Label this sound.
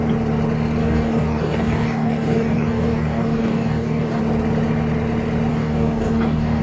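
engine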